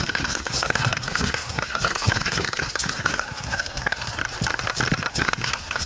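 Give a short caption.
Distant voices calling out.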